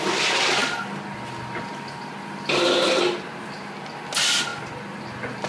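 Automatic vertical pouch packing machine running: a steady motor hum with a thin steady tone, broken by three sharp bursts of hiss and clatter a second or two apart as the machine cycles.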